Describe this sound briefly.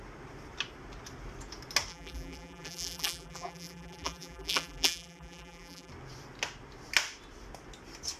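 Plastic trim strip being pressed onto the metal chassis of an HP 400 G2 all-in-one PC, giving irregular sharp clicks and snaps as its clips seat.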